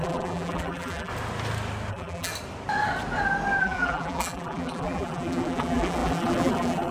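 A rooster crowing once, a single stepped call about two and a half seconds in lasting just over a second, over steady outdoor background noise. A couple of sharp clicks fall just before and just after the crow.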